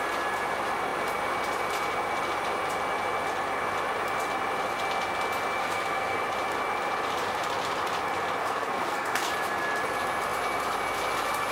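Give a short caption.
Bristol VR double-decker bus heard from the upper deck while under way: a steady low engine drone with a high whine over it, and frequent rattles from the body and fittings.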